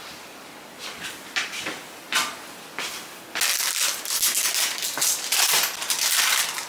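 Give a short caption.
Kitchen handling sounds at a two-slot pop-up toaster: a string of clicks, rustles and clatters as bread slices go into the slots and the toast is lifted onto a ceramic plate with metal tongs.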